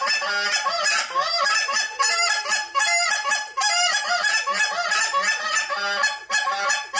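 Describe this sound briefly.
GK Overture short reed goose call blown by hand, sounding goose honks.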